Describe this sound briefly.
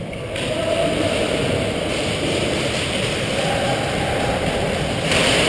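Steady muffled background noise with faint distant voices.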